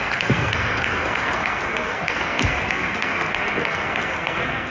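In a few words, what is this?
table tennis ball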